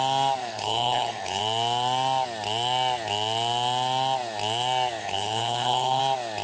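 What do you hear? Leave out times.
Stihl two-stroke chainsaw ripping lengthwise along a timber beam.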